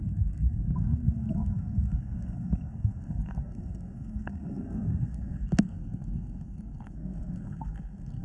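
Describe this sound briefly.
Muffled sound from a camera held underwater: a low, uneven churning rumble of moving water against the housing.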